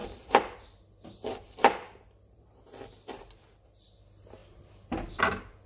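Kitchen knife dicing an onion, the blade knocking on a plastic chopping board in irregular clusters of a few strokes each, with a heavier knock near the end.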